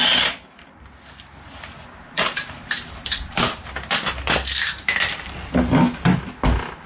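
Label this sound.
power tool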